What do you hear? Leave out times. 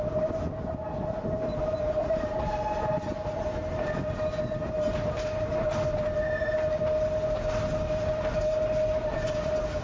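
Narrow-gauge steam locomotive and train running.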